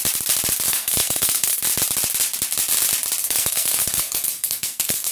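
Ground fountain firework spraying sparks, a constant hiss under rapid, dense crackling.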